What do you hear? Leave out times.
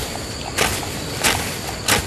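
Steady hand hammering.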